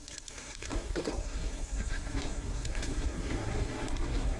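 Nukeproof Scout 275 hardtail mountain bike ridden down a dirt trail: a run of sharp rattling clicks from the bike in the first second or so, then a low wind and tyre rumble that builds from about a second in, with a faint steady hum over it.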